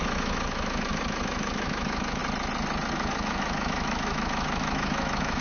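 Hyundai Santa Fe common-rail diesel engine idling with a steady diesel clatter, just after being started. The engine smokes heavily and runs rough, which the mechanic takes in part for a sign of leaking compression.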